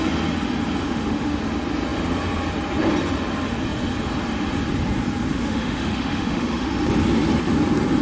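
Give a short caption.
Steady rumbling hum of a parked Boeing 737-800 jet airliner.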